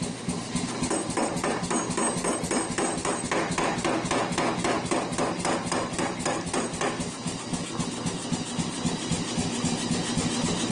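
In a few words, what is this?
power hammer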